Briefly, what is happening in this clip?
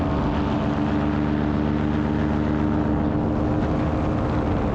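Paramotor engine and propeller running in flight.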